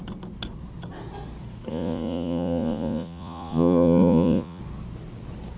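A sow with her throat partially slit moaning as she lies dying: a drawn-out moan about two seconds in, then a shorter, louder one about four seconds in.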